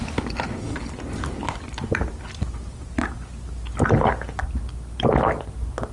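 Close-miked mouth sounds: soft chewing of a strawberry, then drinking from a glass mug with two loud gulps about a second apart in the second half.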